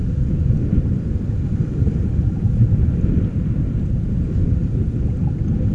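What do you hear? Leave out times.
Wind buffeting the microphone of a camera aboard a sailing yacht under sail, a steady low rumble, with water rushing along the hull.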